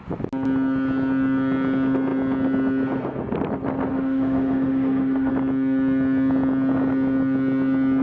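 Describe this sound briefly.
Large cruise ship's horn sounding long blasts at one steady pitch.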